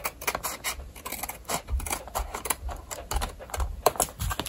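Small paper snips cutting along the edge of a card, trimming off the excess patterned paper: a run of faint, quick, crisp snips.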